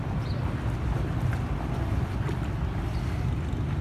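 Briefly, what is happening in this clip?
Outdoor swimming pool ambience: a steady low rumble with short, high-pitched calls from children.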